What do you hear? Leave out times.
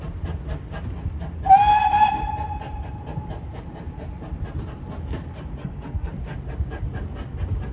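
Steam locomotive hauling a train of coaches away.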